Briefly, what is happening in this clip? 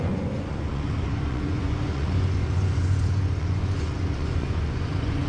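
Atlas metal lathe running steadily with a copper workpiece spinning in the chuck, its motor and drive making a loud, even hum.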